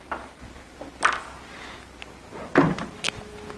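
A few short knocks and scrapes of a marker against a whiteboard as it is picked up and used to write. The loudest comes about a second in, with a cluster of smaller ones near the end.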